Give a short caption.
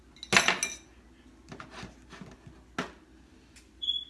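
A utensil clinking and tapping against a glass jar of minced garlic while it is spooned out over a foil pan: a quick run of light taps.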